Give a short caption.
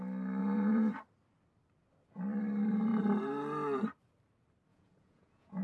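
A run of animal calls.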